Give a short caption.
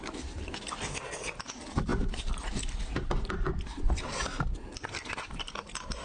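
Loud eating sounds of bone marrow: wet chewing, sucking and smacking in a dense run of clicks, with a small metal spoon scraping marrow from inside the bone.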